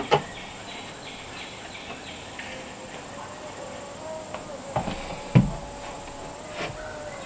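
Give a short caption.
Wooden boards and a long level knocking and scraping as the level is laid across a plank platform and worked along it to check it is flat.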